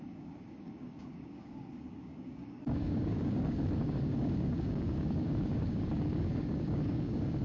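Steady rumble of a people-mover train ride, then, about two and a half seconds in, a sudden cut to much louder, steady engine and rolling noise inside a Boeing 777-300ER's cabin as the jet moves on the ground.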